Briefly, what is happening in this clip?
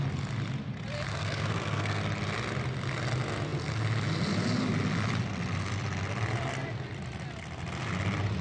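Compact demolition derby cars' engines running hard and revving as the cars shove against each other.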